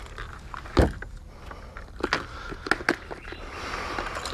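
Sharp knocks of a paddle and gear against a plastic kayak hull, the loudest about a second in, followed by a soft rustle of handled plastic gear near the end.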